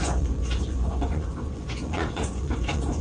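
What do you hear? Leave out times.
A wooden spoon stirring a thick chocolate mixture in a pot, with irregular soft scrapes and knocks against the pot's sides, over a faint low steady hum.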